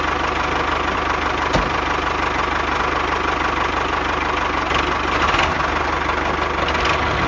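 Diesel tractor engine idling steadily with an even low beat.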